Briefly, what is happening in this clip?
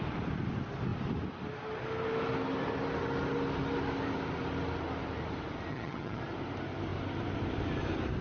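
Road traffic passing close by, a steady mixed noise of vehicle engines and tyres.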